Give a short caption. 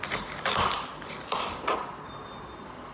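Kitchen knife slicing red bell pepper on a cutting board: irregular sharp taps of the blade striking the board, a few at a time with pauses between.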